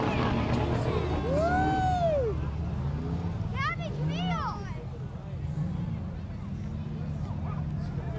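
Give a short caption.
Formula Offroad buggy engine revved hard, rising and falling again and again as the buggy fights for grip on a steep loose-dirt hillclimb, with its tyres spinning and skidding in the dirt.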